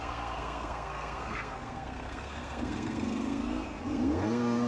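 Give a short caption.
Beta 200RR two-stroke enduro motorcycle engine revving up and down in quick, repeated throttle bursts while crawling through a tight, rutted trail.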